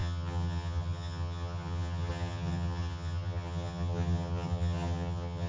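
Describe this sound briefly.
1990s Mitsubishi diesel engine of a medium bus running steadily under way, heard from inside the cabin as a loud, low drone, with road and body noise over it.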